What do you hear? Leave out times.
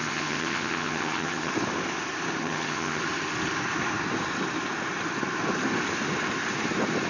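Combine harvester running steadily while harvesting rice: a continuous engine and machinery drone with no breaks.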